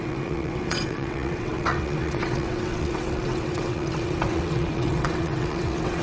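Wooden spatula stirring thick masala in a non-stick frying pan, with a few sharp taps of the spatula against the pan, over a steady hum.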